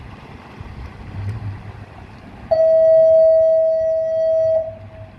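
A single loud, steady tone that starts suddenly, holds at one pitch for about two seconds and cuts off sharply, over low wind and water noise.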